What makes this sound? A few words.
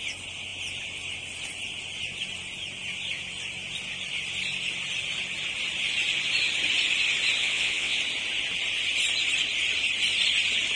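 chicks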